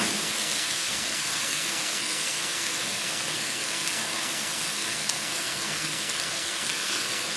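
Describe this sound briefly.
Onions and sliced button mushrooms sizzling steadily in a frying pan, with a few light knocks early on the way.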